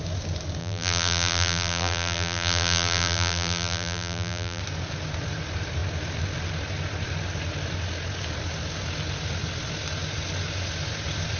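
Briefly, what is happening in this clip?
Sliced onions and ginger-garlic paste sizzling in hot oil in an iron wok, stirred with a flat spatula that scrapes the pan now and then.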